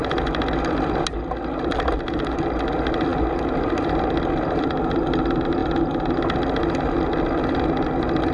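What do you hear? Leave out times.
Bicycle riding noise picked up by a GoPro.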